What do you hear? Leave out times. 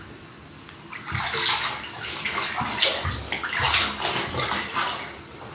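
Water sloshing and splashing in a full bathtub as a person lying in it moves around, in two spells.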